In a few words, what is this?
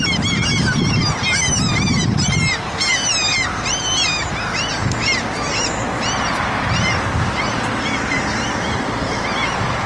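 jet aircraft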